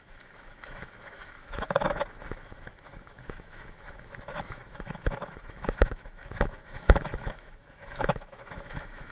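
Downhill mountain bike ridden fast over a dirt trail: tyre noise on the dirt with a run of sharp knocks and rattles as the bike hits bumps, loudest about two seconds in and again around six to seven seconds in.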